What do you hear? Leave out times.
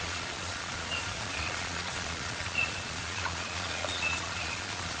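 Songbirds chirping in short, scattered high calls over faint outdoor background noise.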